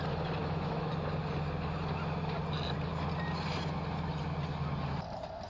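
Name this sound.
dump truck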